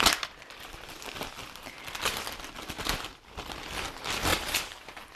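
Clear plastic packaging bag crinkling and rustling as it is pulled open by hand, in an uneven run of crackly rustles, loudest just after the start and again about four and a half seconds in.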